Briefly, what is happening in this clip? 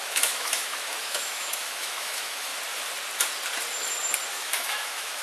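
Steady rain falling on wet fallen maple leaves and puddle water: an even hiss with frequent, irregular close drop hits standing out from it.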